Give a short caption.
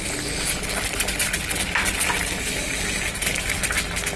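Water at a rolling boil in a small stainless steel pot on a gas burner.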